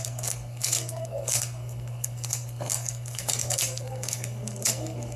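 Stickerless plastic 3x3 Rubik's cube being turned by hand: quick, irregular clicks and clacks, several a second and bunched in clusters, as the layers snap round, over a steady low hum.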